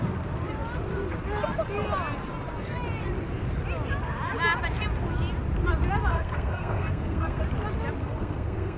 Amsterdam, Nederlands - Tourists on the central square of Amsterdam
On the central square of Amsterdam, tourists giving rice to the pigeons, teenagers shouting everytime pigeons land on the hands.
Amsterdam, Netherlands, 28 March 2019